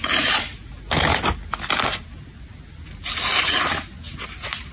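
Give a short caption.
A folding knife's blade slicing through a thin paper receipt in a series of short cutting strokes, each a brief tearing rasp with pauses between: a paper-slicing test of the edge's sharpness.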